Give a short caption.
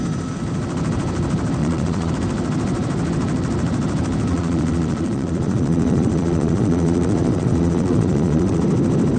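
Helicopter engine and rotor noise recorded aboard a news helicopter filming from the air.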